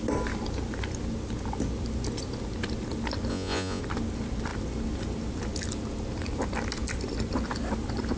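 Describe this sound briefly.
Close-up chewing of soft pasta in a cream sauce, with scattered short clicks and scrapes of a fork and spoon against a metal pan.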